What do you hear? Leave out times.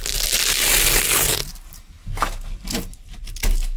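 Strips of Velcro hook-and-loop tape being pulled off a board, one rip after another.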